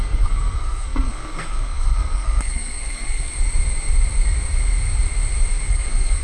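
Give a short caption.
Outdoor ambience: insects drone steadily in high, even tones, over a low rumble.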